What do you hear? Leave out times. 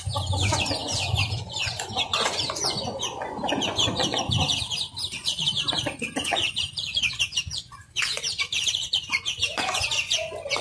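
Chickens clucking softly while pecking at chopped fruit laid on cardboard, with many short, sharp taps.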